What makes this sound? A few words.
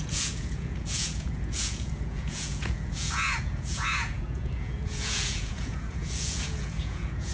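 crow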